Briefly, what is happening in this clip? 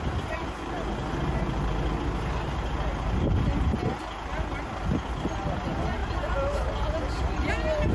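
Indistinct chatter of a group of people over a steady low rumble.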